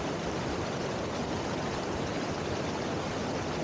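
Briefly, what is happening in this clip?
Water of a small stream pouring over a low rocky waterfall and cascades: a steady, unbroken rush.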